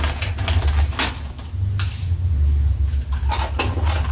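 Japanese peanuts being chewed: scattered sharp crunches and clicks, a cluster at the start, one about a second in and a few more near the end, over a steady low hum.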